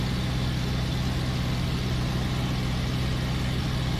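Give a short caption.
A P-51 Mustang's V12 piston engine running steadily at cruise in formation flight, heard from inside the cockpit as a loud, even drone mixed with the rush of air over the airframe.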